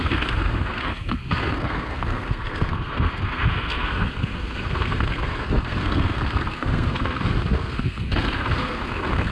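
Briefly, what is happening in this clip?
A mountain bike being ridden over dirt and rocky singletrack: a continuous rushing noise of tyres and air, with the bike knocking and rattling over the rough ground.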